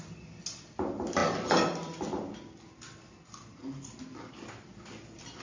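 Stainless steel plates clinking and scraping while Kurkure corn puffs are eaten by the handful, with crunching and rattling of the snacks; the loudest stretch comes from about one to two and a half seconds in.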